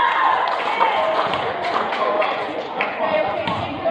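Voices of players and spectators in a gymnasium, echoing, with a couple of sharp knocks about one and three seconds in.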